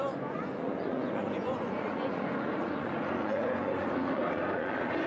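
A formation of vintage piston-engined propeller aircraft flying overhead, their engines droning together and growing louder as they pass.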